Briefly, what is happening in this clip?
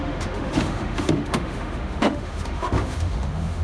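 Low steady rumble of a 2013 Freightliner M2 fuel truck's diesel engine idling, with a string of sharp knocks, clicks and rubbing from someone climbing into the cab and handling the phone.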